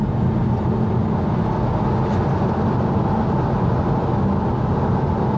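Tyre and wind noise inside the cabin of a dual-motor Tesla Model 3 Performance on wet asphalt during a full-power launch, as the car accelerates to about 100 km/h and then lifts off into regenerative braking. A steady, even rush with no engine note.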